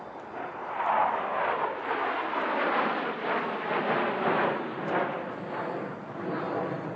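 F-16 fighter jet flying past at an airshow: the jet noise builds about half a second in to a loud crackling rush, then slowly fades as the aircraft moves away.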